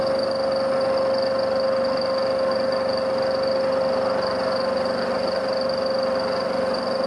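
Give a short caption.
Bridgeport milling machine running.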